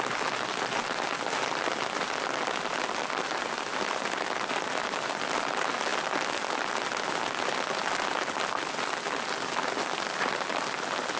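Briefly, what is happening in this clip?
Steady rain falling, with many small drop hits close by.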